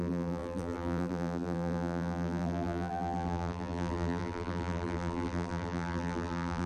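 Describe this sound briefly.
Go-kart engine running continuously as the kart drives, heard close up from the kart itself, its note wavering slightly with the throttle over a steady wash of noise.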